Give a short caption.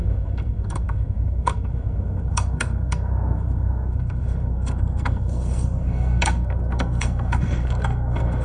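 Scattered light clicks and taps, irregular in timing and strength, as a hand tool works at a metal clamp on a scooter's transmission case. A low steady rumble runs underneath.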